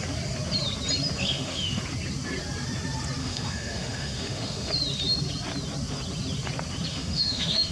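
Birds chirping: many short, high chirps scattered throughout, over a steady low background rumble.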